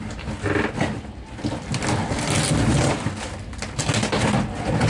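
Cardboard box and packed items being handled and shifted: irregular rustling and scraping with several knocks, the sharpest about five seconds in.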